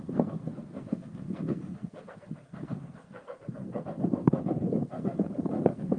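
Steam locomotive working, its exhaust chuffing in repeated beats. The beats fade briefly about two and a half seconds in, then come back stronger.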